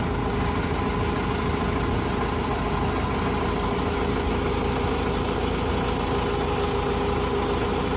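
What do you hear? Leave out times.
Diesel engine of a 2009 TCM FD70-2 forklift running steadily, with a few short clicks along the way.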